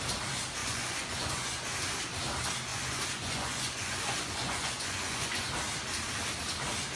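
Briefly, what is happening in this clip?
Automatic aerosol can filling line running: a steady hiss with a dense, continuous clatter of empty tinplate aerosol cans rattling against each other on the infeed table and conveyor.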